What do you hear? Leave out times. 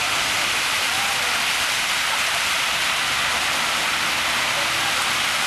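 Steady hiss of heavy rain on flooded pavement, with cars driving slowly through the standing water.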